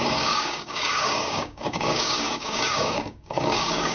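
Serrated knife pulled back and forth through the manual honing stage (stage three) of a Chef's Choice 250 Diamond Hone Hybrid sharpener, with no motor running. Steel scrapes over the abrasive in five even strokes of just under a second each, with short breaks between them.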